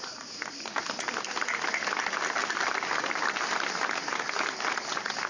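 Audience applauding, scattered clapping that builds about a second in and thins out near the end.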